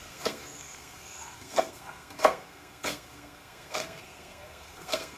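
Kitchen knife chopping garlic on a plastic cutting board: six separate knocks of the blade on the board, unevenly spaced at roughly one a second, the loudest about halfway through.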